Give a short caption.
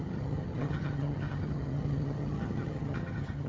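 Cummins ISC diesel engine of a 1999 NovaBus RTS transit bus, heard from inside the bus.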